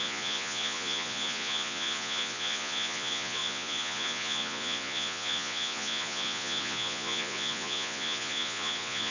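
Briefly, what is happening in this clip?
An insect chirping steadily: one high-pitched note repeated in an even, rapid pulse. It sits over a constant background hiss.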